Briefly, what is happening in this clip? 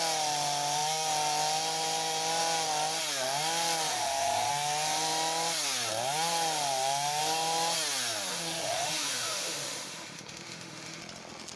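Husqvarna 236e two-stroke chainsaw cutting firewood logs. It runs in three long bursts at full throttle, its pitch repeatedly dipping and recovering as the chain bites into the wood, and drops back to idle between the cuts.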